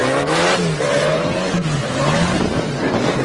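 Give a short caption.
Farm tractor engine revving hard, its pitch rising and falling over and over, over a broad rushing hiss from the rear tyres spinning on asphalt in a burnout.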